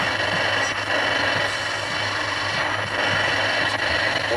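Speaker of a 1956 GE P-720 AM transistor radio giving out steady static hiss with a low buzz and no station coming through. The owner blames this interference on the camera filming close to the radio.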